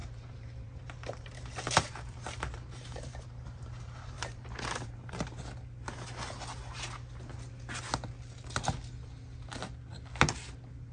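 Mattress fabric and foam layers being pulled and torn apart by hand, in scattered rustles and rips, the sharpest about one and a half seconds in and again near the end, over a steady low hum.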